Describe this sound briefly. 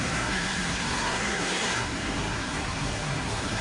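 Supercharged BMW E46 M3's straight-six engine pulling hard on track.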